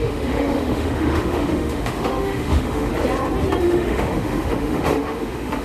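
Passenger train coach rolling slowly along a station platform, heard from an open door: a steady rumble of wheels on rail, with scattered clicks as the wheels cross rail joints.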